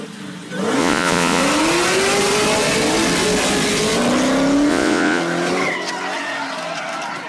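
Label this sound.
car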